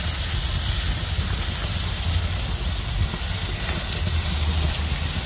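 Jerk chicken pieces sizzling on a barbecue grill's grates: a steady hiss with a low rumble underneath.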